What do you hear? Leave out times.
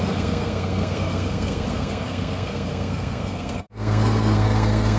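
Diesel engines of a Sonalika tractor and a JCB 3DX backhoe loader driving past, getting louder as they come close.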